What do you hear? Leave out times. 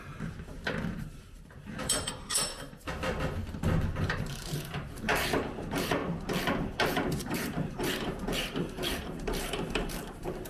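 A ratchet wrench with a socket clicks in quick runs as the last engine mounting bolt is wound out. The clicking thins out later, and there are a couple of louder metallic knocks.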